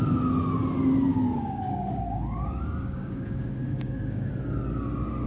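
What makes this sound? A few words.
fire engine siren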